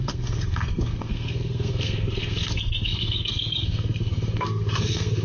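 A small engine running steadily at a low, even idle, with a short high twittering trill about three seconds in and a few light rustles and knocks.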